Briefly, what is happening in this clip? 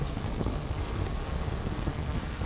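Small multirotor drone's electric motors and propellers whirring steadily, picked up by its own on-board camera, with the pitch shifting a little as it moves.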